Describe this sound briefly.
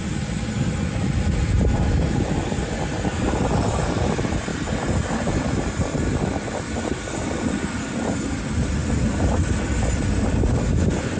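Boeing 747 Dreamlifter's four turbofan engines at takeoff power: a loud, deep, rough rumble as the jet rolls, lifts off and climbs away. The rumble swells and eases as it passes.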